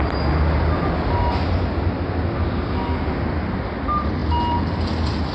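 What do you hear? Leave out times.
Steady low rumble of a city tram and street traffic.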